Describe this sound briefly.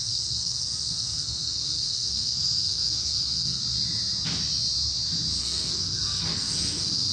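Steady high-pitched trilling of crickets, with a few faint scrapes of chalk on a blackboard as lines are drawn.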